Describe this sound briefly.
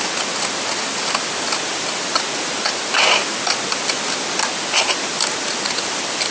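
Small scissors snipping through card stock.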